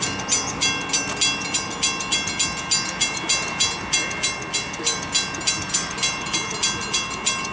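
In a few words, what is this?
crossing bell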